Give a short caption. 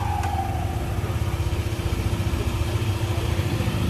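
Yamaha Aerox 155 scooter's single-cylinder engine running on the stand with the rear wheel spinning, on a newly fitted Pitsbike 15T primary drive gear.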